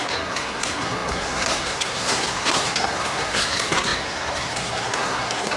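Trading card packaging being handled, giving light rustling and scattered irregular clicks and taps.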